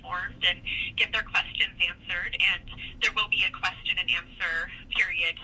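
A woman speaking over a telephone line, her voice thin and narrow-band, with one sharp click a little past the middle.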